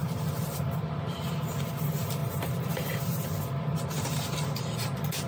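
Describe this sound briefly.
A cardboard keyboard-kit box being opened and its parts unpacked by hand: cardboard sliding and rustling, with scattered light clicks and taps as flat plates, a circuit board and small bags are set down on a desk. A steady low hum runs underneath.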